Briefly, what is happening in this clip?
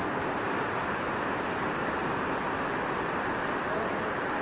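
A waterfall rushing steadily: an even, unbroken wash of water noise that neither rises nor falls.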